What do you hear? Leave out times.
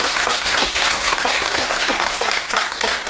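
A small seated audience applauding, many hands clapping in a steady, dense patter.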